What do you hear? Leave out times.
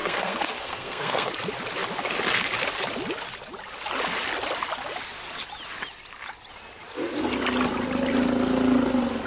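African elephants drinking at a pool.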